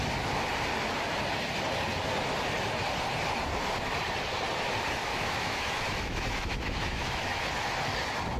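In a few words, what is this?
train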